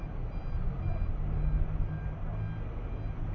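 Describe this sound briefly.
Wind buffeting the microphone over a low, uneven rumble.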